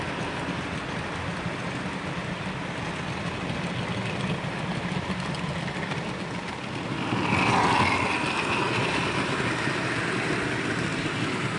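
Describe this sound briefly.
Model Peak-class diesel locomotive's engine sound, running steadily as it hauls a train of fish vans through the station, with the rumble of the train rolling on the track.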